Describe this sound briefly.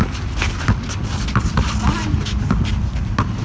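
Basketball bouncing on an outdoor court: about ten sharp thuds at uneven spacing as players dribble, with sneakers shuffling on the court and faint voices.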